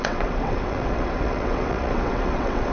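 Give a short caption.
Steady low room noise with a few faint, short clicks scattered through it.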